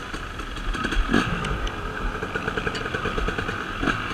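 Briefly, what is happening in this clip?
2017 KTM 250 SX two-stroke single-cylinder motocross bike running at low, fairly steady throttle while ridden slowly.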